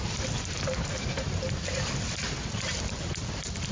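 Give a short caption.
Wood fire crackling and hissing as dry sticks burn in a clay pot stove, with a few sharp pops standing out.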